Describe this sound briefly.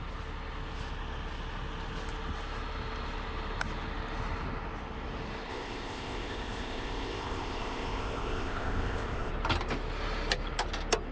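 Diesel engine of a heavy rotator tow truck running steadily at idle.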